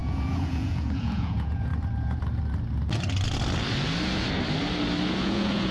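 Drag cars doing burnouts: engines held at high revs while the rear tires spin and smoke, the engine note rising and falling. About three seconds in, a second car takes over with a harsher sound and a heavy hiss of spinning tires, its engine note climbing.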